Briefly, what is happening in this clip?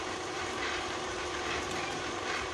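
Steady mechanical drone holding a few steady tones, with scattered light clicks and scrapes of a utility knife cutting into thin bamboo.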